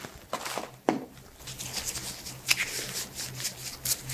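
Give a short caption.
An otoscope being sanitized by hand: irregular crinkly rustles of a disinfectant wipe and small plastic clicks.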